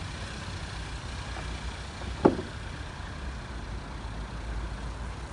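Car engine running at low speed while the car rolls back down off a pair of drive-on ramps, a steady low rumble. A brief sharp sound cuts through it about two seconds in.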